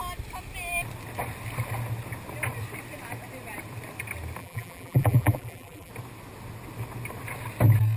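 Sea kayak being paddled through choppy water: water sloshing against the hull and paddle splashes, with a brief cluster of loud sharp knocks or splashes a little past the middle.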